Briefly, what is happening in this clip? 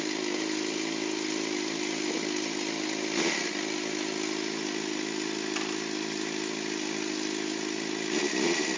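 Suzuki GSX-R sport bike's inline-four engine idling steadily.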